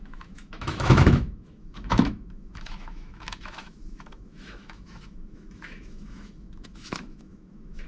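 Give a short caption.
Plastic toy guns being handled and shifted about in a cardboard box: rattling and rustling with scattered clicks.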